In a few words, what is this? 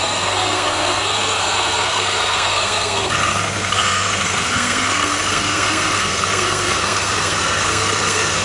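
band saw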